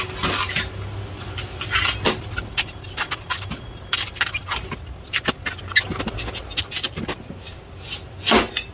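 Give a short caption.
Kitchen work: a broad kitchen knife knocking down through a peeled white root onto a cutting board in uneven chops, among metal clinks of a steel pot, over a steady low hum.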